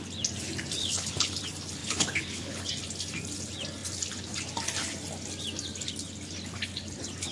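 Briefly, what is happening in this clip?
Water poured from a plastic jug, splashing and dripping onto a tiled floor in many small, irregular drops.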